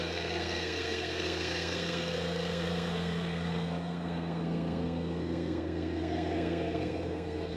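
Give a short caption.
Challenger MT765B rubber-tracked tractor's diesel engine running steadily under load while pulling a seven-furrow Gregoire Besson plough through the ground: a constant low drone.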